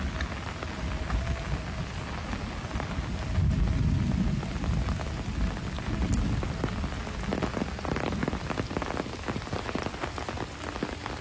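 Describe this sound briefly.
Heavy rain falls on leaves, bamboo and a concrete path.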